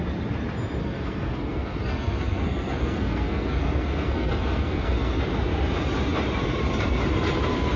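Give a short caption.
R179 New York subway cars passing close on elevated track, with steady wheel rumble and clickety-clack over the rail joints.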